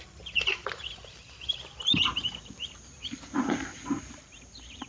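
Muscovy ducks peeping in many short, high calls, with a few knocks mixed in, the loudest about one and a half seconds in.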